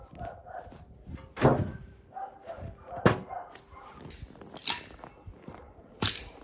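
Four sharp knocks, about a second and a half apart.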